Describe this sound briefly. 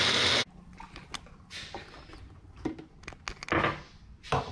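Small single-serve blender running, puréeing tomatoes and broth into sauce.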